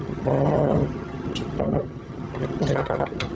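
Kitchen clatter at a rice-cooker pot: a short rush of noise about half a second in, then several sharp clinks and knocks against the pot as home-canned veggie stock is added.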